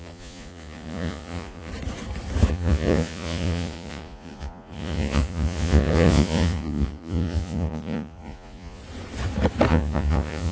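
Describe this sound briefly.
Close-up scraping and rubbing on cardboard as a beagle noses and pushes against a phone recording inside a cardboard box, with irregular knocks and a low rumble of handling noise on the microphone.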